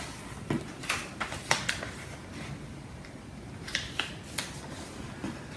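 A circle of brown envelope paper being folded into quarters and creased flat by hand: faint, scattered crackles of stiff paper bending and pressing.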